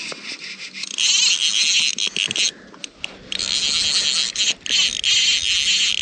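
Fly reel's clicker ratcheting rapidly as the spool turns, in two runs with a short pause about two and a half seconds in.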